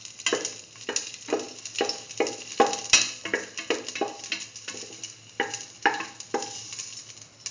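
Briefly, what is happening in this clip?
Raisins frying in hot ghee in a stainless steel pan, sizzling as they puff up, while a spatula stirs them.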